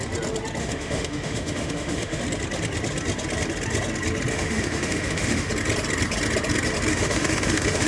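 Vought F4U-4 Corsair's Pratt & Whitney R-2800 Double Wasp radial engine running at low taxi power as the fighter rolls along the ground, a fast steady rumble that grows gradually louder as the aircraft comes closer.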